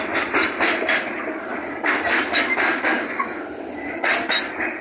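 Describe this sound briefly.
Loaded freight flatcars rolling past on the rails, wheels clacking over the rail joints.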